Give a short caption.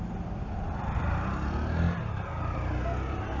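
Road traffic rumbling steadily.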